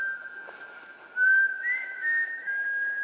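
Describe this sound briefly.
A person whistling a slow, wandering tune of long held notes, each sliding up or down a small step to the next, with several short breaks.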